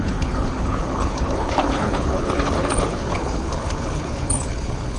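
Steady rumbling noise of a bicycle being ridden along a rough concrete path, with wind on the microphone.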